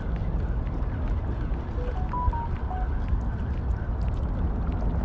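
Steady low rumble of wind buffeting the microphone over lapping river water, with faint scattered ticks. About halfway through, a brief run of short whistled notes steps up and back down in pitch.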